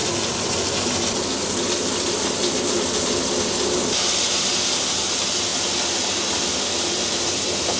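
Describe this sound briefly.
Kangaroo burger patties sizzling in hot oil in a frying pan.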